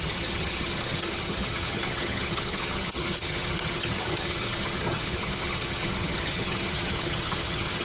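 Panko-crumbed squid pieces frying in hot oil in a wok: a steady sizzle with scattered small pops and crackles.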